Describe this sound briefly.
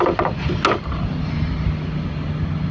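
Hinge boring machine's motor humming steadily, with a few sharp knocks and clacks.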